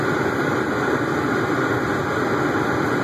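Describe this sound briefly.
Diesel engine idling steadily, a constant rumble with no changes.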